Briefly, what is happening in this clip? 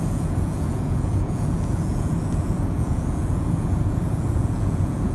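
Steady cabin noise of a jet airliner in flight: an even, low rumble of engine and airflow noise that does not change.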